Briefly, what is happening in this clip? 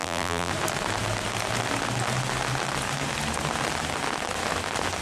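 Heavy rain pattering densely on wet pavement and flooded street.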